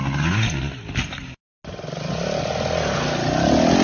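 Dirt bike engine revving with its pitch rising and falling. It cuts off briefly, and then a second small dirt bike's engine revs up steadily higher and higher.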